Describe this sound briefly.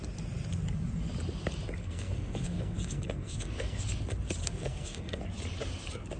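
A golden retriever licking and biting at an ice pop: irregular wet smacks and clicks of tongue and teeth, over a low steady rumble.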